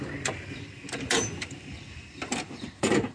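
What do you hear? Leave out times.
Ratchet wrench clicking as a 10 mm bolt is backed out.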